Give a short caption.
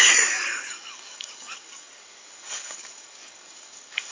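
A bull terrier at a mirror: a dull thump.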